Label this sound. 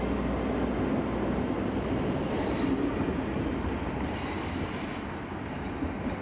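train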